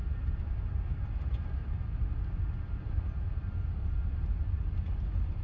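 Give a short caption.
Steady low rumble inside the cabin of a Boeing 777-300ER rolling on the ground just after landing.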